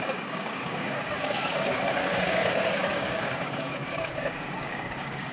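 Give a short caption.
Electric-motor flexible-hose screw conveyor (grain suction machine) running under load, its spiral auger carrying grain up the hose and pouring it out.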